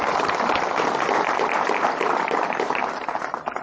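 Audience applauding: many hands clapping together, fading away near the end.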